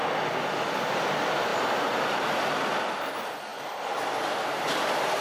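A TTC subway train pulling into an underground station, with the steady rumble of wheels on the rails that dips briefly a little past halfway and then builds again as the cars come alongside.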